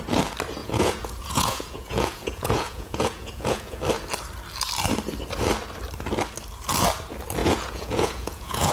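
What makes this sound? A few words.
chewing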